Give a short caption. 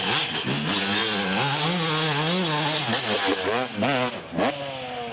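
Dirt bike engine revving hard, its pitch rising and falling as the throttle is worked.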